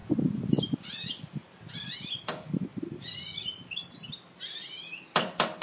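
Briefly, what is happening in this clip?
Caged mule (canary-hybrid finch) singing: phrases of short, high, quickly falling notes, repeated with short pauses.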